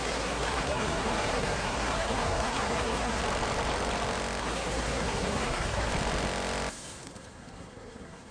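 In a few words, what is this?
minigun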